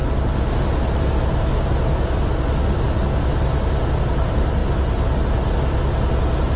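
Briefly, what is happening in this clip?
Airbus H125 (AS350 B3e Esquilo) single-turbine helicopter in flight.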